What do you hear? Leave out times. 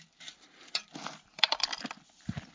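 A steel shovel blade scraping and digging into gravelly dirt, with small stones clinking and rattling on the blade in a run of irregular scrapes and clicks.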